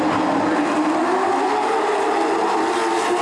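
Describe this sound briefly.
Pack of racing super trucks running on a short oval, with their engine note rising as they accelerate past.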